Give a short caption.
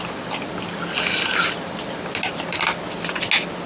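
Scattered sharp clicks of a computer mouse and keyboard keys.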